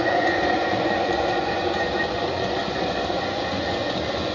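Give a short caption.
Large-scale garden-railway oil train rolling along the track: a steady rumble of the tank cars' wheels on the rails.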